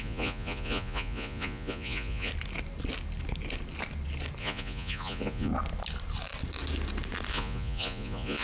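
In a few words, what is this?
chewing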